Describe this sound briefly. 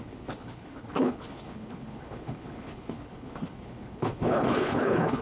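Cardboard shipping box being handled and cut open with a utility knife.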